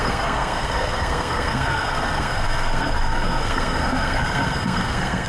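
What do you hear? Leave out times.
Muffled underwater noise from a camera in its housing.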